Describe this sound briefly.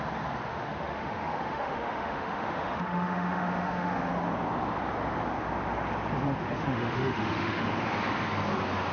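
Road traffic: cars passing and engines running, a steady wash of noise that changes abruptly several times.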